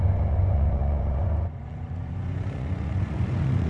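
Mercedes-AMG V8 engine running, loud and deep; about one and a half seconds in it drops suddenly to a quieter level, and the engine note then slowly rises as the car drives.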